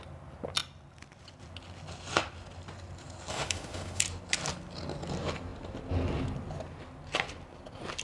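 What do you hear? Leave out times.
Close-miked biting, crunching and chewing of shaved ice, with sharp crunches at irregular intervals as chunks of packed shaved ice are broken off and eaten.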